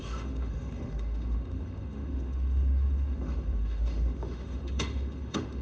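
Pot of mutton nihari bubbling over a steady low hum, with two light clicks of a spoon against the pot near the end.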